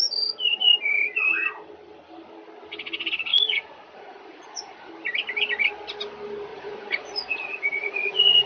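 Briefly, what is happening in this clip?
Brown-chested jungle flycatcher singing.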